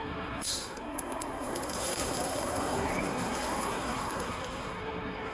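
One sharp, short click about half a second in, then a few fainter clicks, over a low steady hiss.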